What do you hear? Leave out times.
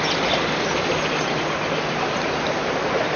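Wet rainforest ambience.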